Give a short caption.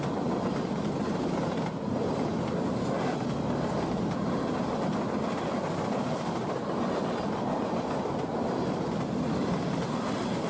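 Freight train of open-top hopper cars rolling past at close range: steady rumble and rattle of the cars, with a constant run of wheel clicks over the rail joints.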